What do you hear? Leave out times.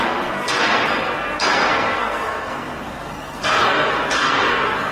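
Stainless steel pipe fittings being knocked, pushed and twisted together: a series of sharp metal clanks and scrapes, each fading out quickly, about a dozen in all.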